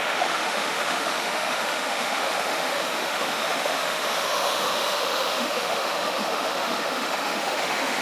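A shallow rocky stream running and splashing over stones, a steady rush of water.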